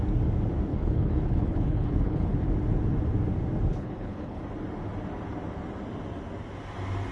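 Gas burners of an industrial furnace (North American Tempest burners) running at high fire with a dense low rumble, which drops to a quieter steady rumble about three and a half seconds in as the firing rate is turned down toward zero output.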